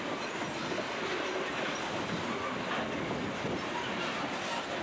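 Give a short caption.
Freight wagons of a Rumo/ALL train, covered grain hoppers and boxcars, rolling past close by: a steady rumble and clatter of steel wheels on the rails, with a wheel squeal coming in late on.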